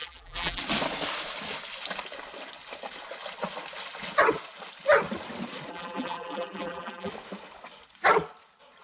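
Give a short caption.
Two dogs splashing and wading through a shallow creek, water churning and sloshing around their legs.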